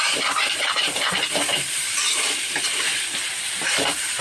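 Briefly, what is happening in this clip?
Chicken frying and sizzling in a steel wok while a metal ladle stirs it, scraping across the pan, with a few sharp knocks of the ladle against the metal.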